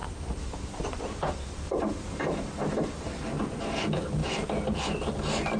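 Light scrapes and clicks of a file on an ebony cello peg. Then the wooden peg is twisted and pushed into its hole in the cello's pegbox: wood rubbing on wood in small jerks, with a short squeak near the end.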